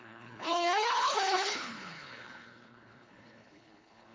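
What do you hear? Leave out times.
Traxxas Revo 3.3 nitro RC monster truck's small two-stroke glow engine revving in bursts as the truck is driven, its pitch climbing and falling with each squeeze of the throttle.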